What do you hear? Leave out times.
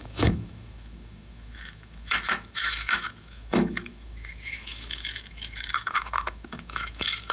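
Hands squeezing and stretching thick slime, with many small sharp clicks.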